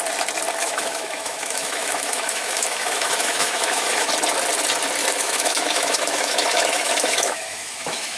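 Boiling water poured from a kettle in a steady stream into a plastic tub, splashing as it fills; the pour stops near the end.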